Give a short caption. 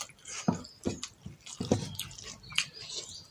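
Close-up sounds of a person eating rice and potato-eggplant curry by hand: wet chewing and lip smacks, with fingers squishing and scraping the rice around a stainless steel plate.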